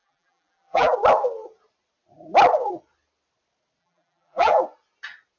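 A dog barking in short, sharp barks: two close together about a second in, one near the middle, and one near the end. This is anxiety barking while the dog is left alone.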